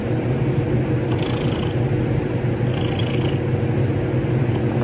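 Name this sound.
cat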